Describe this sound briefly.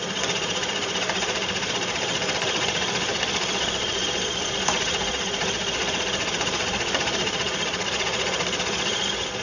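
Milling machine spindle running while a slot drill is fed gently into a metal locomotive frame plate, re-drilling a hole that was slightly out of position.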